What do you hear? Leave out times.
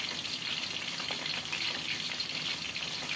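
Coated chicken breast fillet deep-frying in hot oil in a wok: a steady sizzle with fine crackles.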